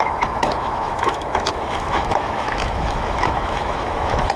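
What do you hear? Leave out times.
Mountain bike rolling along a loose dirt trail: steady tyre noise with irregular sharp clicks and knocks from stones and the bike's parts.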